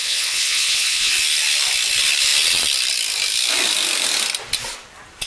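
A BMX bike's Salt cassette rear hub freewheeling as the wheel spins, its pawls clicking in a fast, loud buzz that slows into separate clicks in the last second or so as the wheel coasts down.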